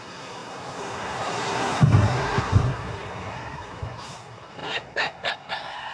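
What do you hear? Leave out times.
A lorry passing on the highway, swelling and fading, with wind gusting on the microphone.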